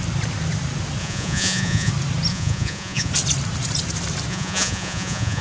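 Two short, level whistled animal calls, one about a second in and one near the end, over a steady low hum, with scattered faint high ticks.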